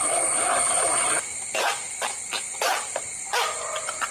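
Steel spoon stirring and scraping ground rice-and-coconut batter through a stainless-steel mesh strainer. From about one and a half seconds in, the steady scraping gives way to several short sharp clicks as the spoon presses the coarse residue against the mesh.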